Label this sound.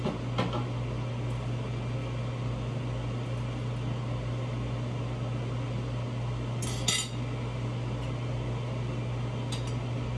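frying pan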